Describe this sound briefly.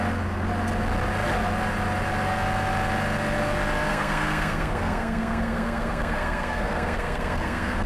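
Spec E30 BMW race car's engine running hard at racing speed, heard from inside the cockpit, its pitch climbing and dropping with gear changes and throttle lifts.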